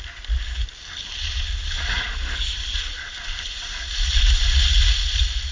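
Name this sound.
wind noise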